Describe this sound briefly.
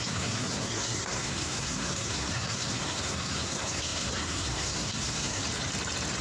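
Water running steadily from a tap, with a couple of light knocks as clothes are hand-washed in a basin.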